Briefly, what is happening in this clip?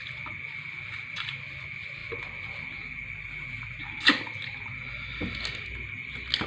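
A few sharp clicks and knocks of things being handled and set down on a table (glass, plastic container, plastic bottle).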